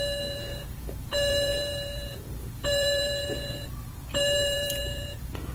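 A car's warning gong chiming five times, about once every one and a half seconds, each ring a clear tone that fades over about a second. It comes from the 2007 BMW 335i with its key in the ignition.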